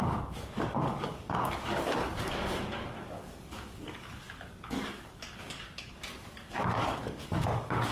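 Horse's hooves thudding on a dirt-and-shavings barn aisle floor as it walks, in two runs of footfalls about half a second apart with a quieter pause between.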